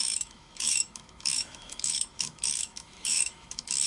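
Ratchet handle driving an M20 tap into a hardened steel bar. Its pawl clicks in a short high-pitched burst about every two-thirds of a second as the handle swings back and forth.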